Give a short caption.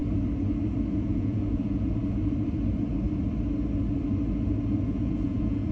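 Steady low roar of engine and airflow noise heard inside the cabin of a jet airliner on its descent. A faint high whine comes and goes, and there are a few faint clicks.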